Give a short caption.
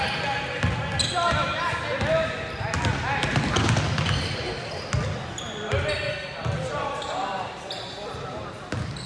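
Basketball game on a hardwood gym floor: a ball dribbled with short bounces, sneakers squeaking in short chirps, and indistinct voices of players and spectators, all echoing in the hall.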